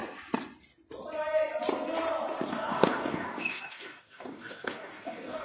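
Tennis rally: a few sharp pops of rackets hitting the ball, the loudest about two and a half seconds in, with players' voices calling and talking over them.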